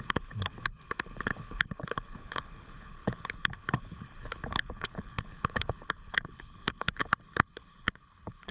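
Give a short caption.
Rain in a squall at sea: dense, irregular clicks of raindrops striking the water and nearby surfaces, over sloshing water.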